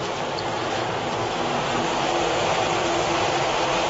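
Steady outdoor background noise with a faint low steady hum.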